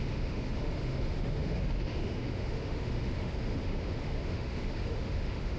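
Steady low rumble with a light hiss and no distinct events: rain falling on a flooded street, mixed with vehicle noise.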